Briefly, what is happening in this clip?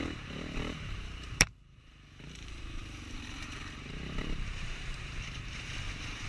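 Dirt bike engine racing over rough terrain, heard from a camera mounted on the bike, revving up and down repeatedly as the rider works the throttle and gears. There are heavy rushing and rattling noises. The sound briefly cuts out with a click late on.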